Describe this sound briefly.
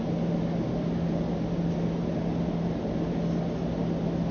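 Steady cabin noise inside a Toronto streetcar, a Bombardier Flexity Outlook: an even low rumble with a constant low hum.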